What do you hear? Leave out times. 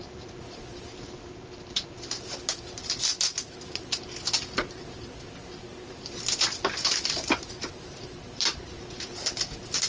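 Hands pulling a compound-cut wooden block apart: the tape and paper pattern crackle and the loose wooden waste pieces click and tap in irregular bursts. A faint steady hum runs underneath.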